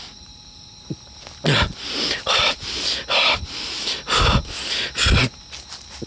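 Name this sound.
dog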